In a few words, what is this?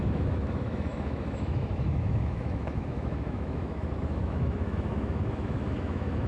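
motorcycle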